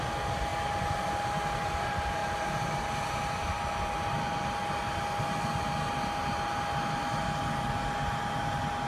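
Robotti field robot running as it drives with its maize planter: a steady mechanical hum and rush with a constant high whine over it.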